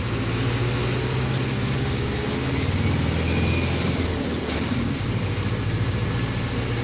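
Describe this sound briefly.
Mercedes-Benz OM 924 LA four-cylinder inline diesel of an OF-1722M city bus, 218 hp, running with a steady low rumble. A thin high whine rises in pitch several times over it.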